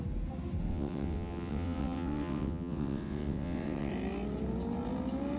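Several sport motorcycles accelerating away one after another, their engines revving up in overlapping rising notes over a low exhaust rumble.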